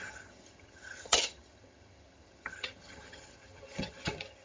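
Handling noise from the metal case of a Superior Instruments TC-55 tube tester being turned over and set down: one sharp clink about a second in, a few faint clicks, and two soft low thumps near the end as it comes to rest on the bench.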